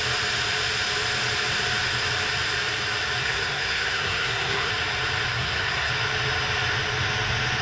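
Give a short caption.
Steady, loud rushing roar of a sounding rocket in powered ascent, heard through its onboard camera.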